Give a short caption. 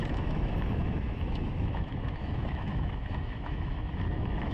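Mountain bike riding fast down dirt singletrack, heard through a camera on the bike or rider: steady wind buffeting the microphone over the rolling tyres and rattle of the bike. A few sharp knocks come from bumps in the trail.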